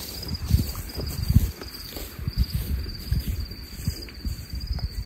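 An insect trilling steadily at a high pitch, over irregular low thuds that are loudest about a half and one and a half seconds in.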